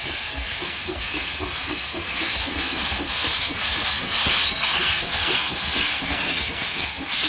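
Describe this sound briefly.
Narrow-gauge steam locomotive working toward the listener: a steady rhythm of exhaust chuffs over a constant hiss of steam from its open cylinder cocks.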